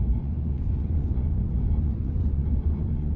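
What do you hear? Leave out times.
Steady low running rumble inside the passenger cabin of a moving Hayabusa shinkansen bullet train.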